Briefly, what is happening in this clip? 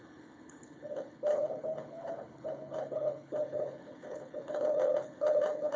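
Morse code (CW) signal on the 40-metre amateur band received through a SoftRock software-defined radio kit: a tone of about 600 Hz keyed on and off in dots and dashes.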